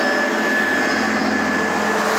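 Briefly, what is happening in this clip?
Passenger train passing close by: a loud steady rumble of wheels on rails with a few whining tones, fading as the train pulls away.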